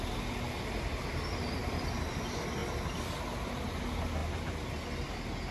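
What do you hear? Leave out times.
West Midlands Railway Class 196 diesel multiple unit moving slowly along a station platform: a steady low underfloor engine drone with wheel and running noise and faint steady whines over it.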